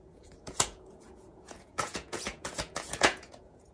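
A deck of oracle cards handled and shuffled by hand: one sharp card snap about a second in, then a run of quick card clicks and flicks near the end, the last the loudest.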